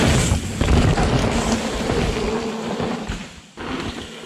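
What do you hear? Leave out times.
Mountain bikes riding past close by on a dirt trail: tyres rolling and skidding over dirt and loose rock, the bikes rattling, and freewheel hubs clicking as they coast.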